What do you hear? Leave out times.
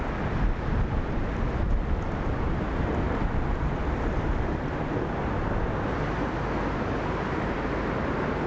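Passing crude oil tanker: a low steady engine hum over a constant wash of water and wind.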